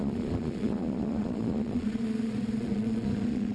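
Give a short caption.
A small camera drone's motors and propellers humming steadily.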